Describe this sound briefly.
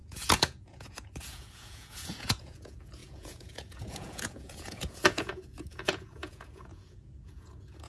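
Pokémon trading cards and their foil booster pack being handled.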